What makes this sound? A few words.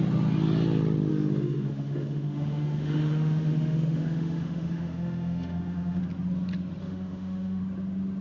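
vehicle engine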